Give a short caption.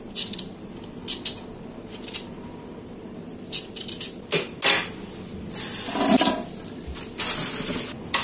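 Kitchen prep on a granite countertop: scattered light clacks and knocks as a plastic container, potatoes and a wooden cutting board are handled and set down.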